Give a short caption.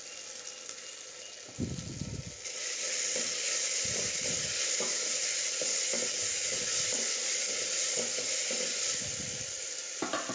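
Onions, tomatoes and spices frying and sizzling in hot oil, with a spoon stirring and knocking against the pan.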